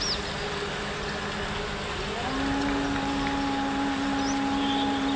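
A few short, high bird chirps near the start over a low rumble. About two seconds in, a steady low mechanical hum starts, rising briefly in pitch as it begins, then holding one even tone.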